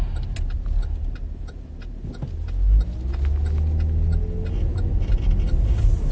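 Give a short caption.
Low rumble of a car driving, heard from inside the cabin.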